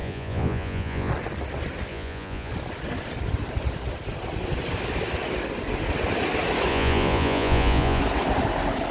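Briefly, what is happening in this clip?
Outdoor ambience while riding a bicycle: wind rumbling on the microphone and the bike rolling over the road.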